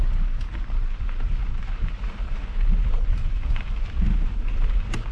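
Mountain bike riding on a dirt trail: wind rumbles on the microphone while the tyres crackle over the dirt. About four and a half seconds in comes a quick run of about five sharp clicks.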